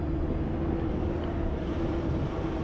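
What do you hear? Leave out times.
Nissan Pathfinder R51's engine running steadily as the 4x4 drives a rocky off-road track.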